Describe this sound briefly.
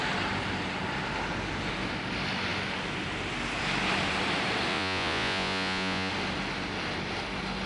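Steady wash of sea surf and wind on the microphone, with a low steady hum underneath.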